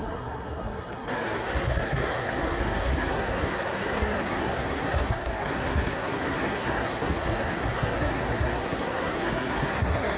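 Steady rush of falling water from a waterfall and creek, with wind buffeting the microphone in a low rumble. The rush grows louder and brighter about half a second in.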